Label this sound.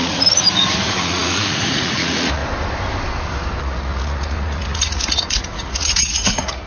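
traffic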